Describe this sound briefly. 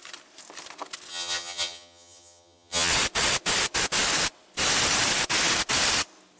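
Airbrush spraying paint in short bursts of hiss, each cut on and off sharply by the trigger.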